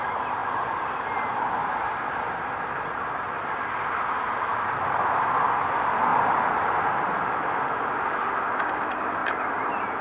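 Steady hum of distant traffic that swells slowly towards the middle. Two sharp clicks near the end.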